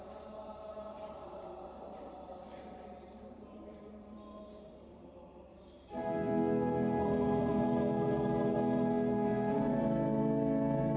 A Zoom Recording of the 17:00 pm daily chanting, at the Church of the Holy Sepulchre, Christian Quarter of the Old City, Jerusalem